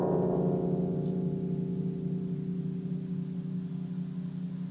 Tallinn, Baltijaam sculpture interaction - Tallinn, Baltijaam sculpture interaction (recorded w/ kessu karu)
hidden sounds, interaction with a giant spring sculpture outside Tallinns main train station.
Tallinn, Estonia, April 2011